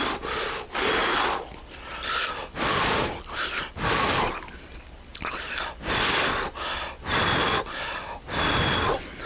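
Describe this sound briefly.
A person eating hot instant ramyeon noodles.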